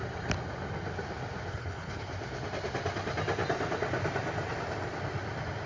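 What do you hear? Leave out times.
NJ Transit train approaching and passing.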